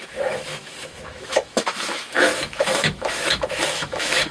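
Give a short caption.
Knife blade cutting through thick fibre rope in a manual cutting-test rig: scratchy rubbing as the rope is pulled through the holder, with clicks and knocks from the rig's arm.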